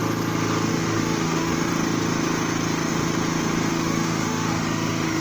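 Small petrol engine running steadily at a constant speed, driving a sawdust machine.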